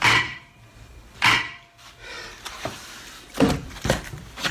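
Two hammer blows on a lorry's steel front hub, about a second apart, driving it out of its brake drum; each strike rings briefly. After them come lighter knocks and clatter as the loosened hub is handled.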